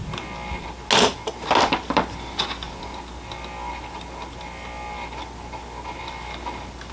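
Hand wire stripper snapping shut: one loud sharp click about half a second in, followed by three lighter clicks over the next second and a half, then quiet.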